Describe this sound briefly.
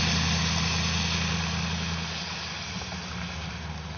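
A car passing close on the road.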